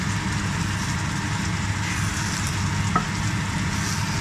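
Thick tomato-onion egg curry gravy simmering and sizzling in a nonstick pan while a spatula gently stirs it and spoons it over halved boiled eggs, over a steady low hum. A light click about three seconds in.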